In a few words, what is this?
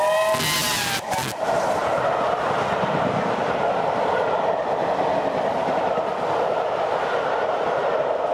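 steam locomotive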